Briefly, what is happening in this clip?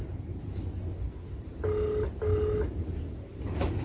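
Ringback tone of an outgoing call from a mobile phone on speaker, faint.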